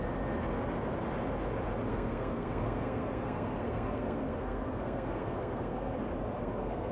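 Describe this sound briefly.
Steady, loud rush of a KAI T-50B jet's F404 turbofan engine and airflow, heard from inside the cockpit, with a faint high whine wavering now and then.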